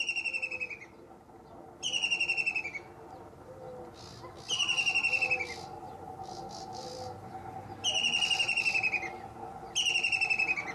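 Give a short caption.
White-throated kingfisher calling from a perch.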